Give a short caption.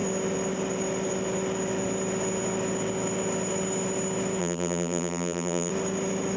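Corn combine harvester engine and machinery running steadily at working speed.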